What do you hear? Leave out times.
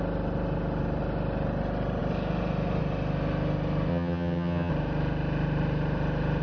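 Kohler diesel engine of a lighting-tower generator set running steadily at constant speed, with its generator powering the lit lamps.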